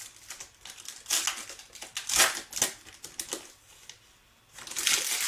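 Foil trading-card pack wrapper being torn open and crinkled by hand: several short crackly rustles, with a longer one near the end.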